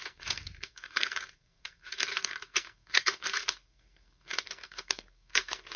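A LEGO-brick 3x3 puzzle cube being turned fast during a speedsolve: plastic layers clicking and clacking in irregular bursts, with short pauses and a longer one about halfway through. It is a stiff cube that doesn't turn well.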